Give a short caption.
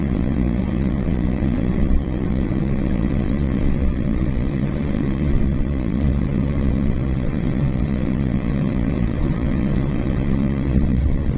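Steady low rumble of a car's engine and tyres on the road while driving.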